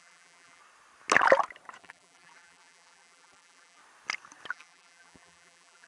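Water splashing in two short bursts: a louder one about one and a half seconds in and a softer, clickier one about four and a half seconds in.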